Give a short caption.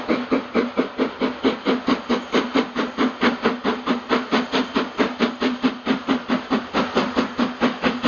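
BR Standard 4MT 4-6-0 steam locomotive working hard with a train.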